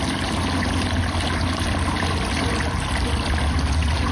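Water running from a garden hose into a part-filled plastic water tub, splashing and bubbling steadily into the standing water.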